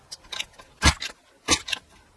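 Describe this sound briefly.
Cold YX140 pit bike engine being kick-started without catching.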